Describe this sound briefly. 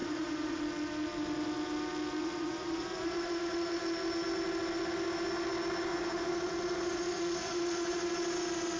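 Blackout Mini H quadcopter's brushless motors and propellers whining in low-level flight, picked up close by its onboard camera. The steady whine rises and falls in pitch with the throttle.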